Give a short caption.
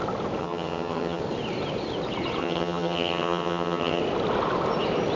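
Steady rushing of running water, like a stream.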